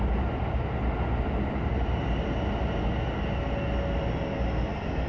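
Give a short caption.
Cabin running noise of a Keisei 3100 series electric train with Toyo hybrid SiC-VVVF control: a steady, dense rumble of wheels on rail.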